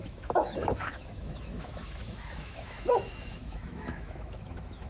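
Dogs barking: two short barks close together about half a second in, and another about three seconds in.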